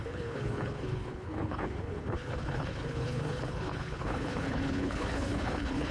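Motorcycle engine running while riding along a road, with wind and road noise on the microphone. It gets a little louder about four and a half seconds in.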